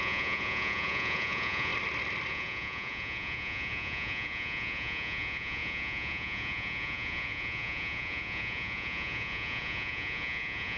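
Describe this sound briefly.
Steady drone of a piston trainer aircraft's radial engine and propeller with the rush of the airflow, heard from inside the cockpit.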